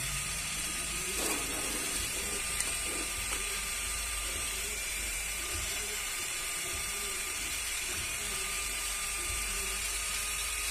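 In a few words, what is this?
DC motor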